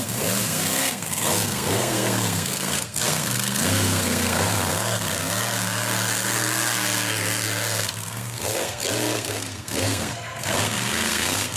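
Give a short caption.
Off-road race buggy's engine revving hard as it races a dirt track, its pitch climbing and falling again and again with throttle and gear changes, with a few brief dips where the throttle is lifted.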